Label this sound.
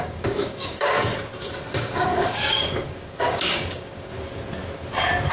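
spoon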